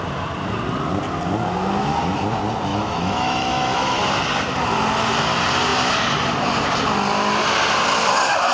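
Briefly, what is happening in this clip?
Drift car's engine revving hard as it slides past, the revs swooping up and down again and again, with tyres squealing.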